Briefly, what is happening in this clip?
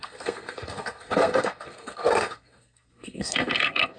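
Small hard objects clattering and clicking as they are handled and rummaged through, in irregular clusters of quick knocks.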